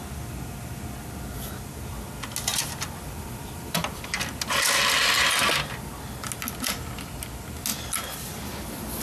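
A computer's CD-ROM drive tray, loaded with a disc, running shut with a noisy whir about a second long near the middle. Sharp clicks from handling the disc and the computer come before and after it.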